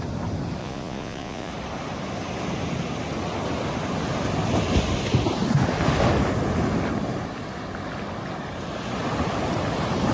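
Small surf breaking on a sandy beach and washing up the shore. Two waves swell and fade: one about halfway through, and a louder one near the end that washes in close.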